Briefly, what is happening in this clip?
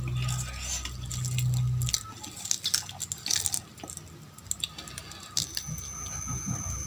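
Close-up eating sounds: the crisp crust of deep-fried aloo kachoris crackling as it is torn by hand, with chewing and wet mouth sounds, a rapid scatter of small clicks.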